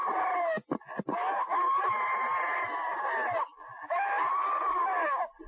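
Long drawn-out human screams, one after another with short breaks between them, the longest lasting nearly three seconds.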